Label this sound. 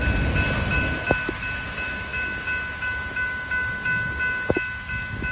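crossing bell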